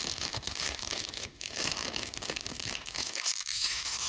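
Foil trading-card pack wrapper torn open and crinkled by hand: a dense, irregular crackling that turns smoother near the end.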